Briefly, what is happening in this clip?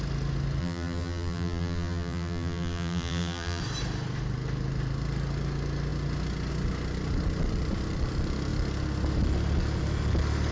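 Engine and road noise heard from a passenger seat in a moving vehicle: a steady low engine hum over constant road and wind rush.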